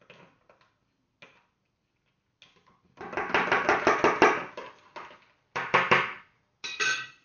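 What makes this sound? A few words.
spoon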